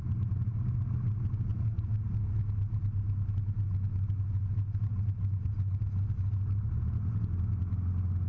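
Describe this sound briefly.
Light aircraft's piston engine and propeller running steadily at low power, heard from inside the cabin.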